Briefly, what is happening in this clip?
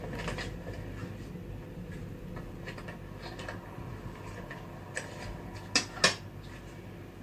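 Scattered sharp knocks and clatters of dishes, about half a dozen over the stretch.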